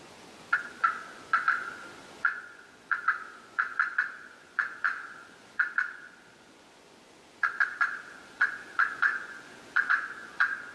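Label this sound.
turkey call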